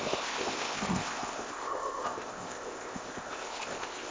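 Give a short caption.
Shallow river running over a riffle: a steady rushing, burbling water sound, with a few soft knocks and splashes now and then.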